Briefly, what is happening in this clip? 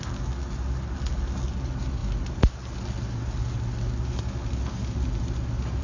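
Yakitori skewers sizzling over a commercial gas grill, with a steady low hum underneath and scattered faint ticks.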